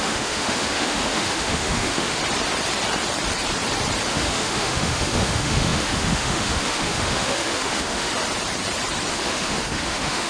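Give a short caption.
Torrential rain in strong wind: a dense, steady hiss of heavy rain pouring down.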